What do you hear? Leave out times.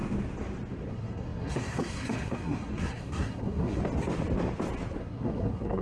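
Loaded railroad tank cars rolling past at close range.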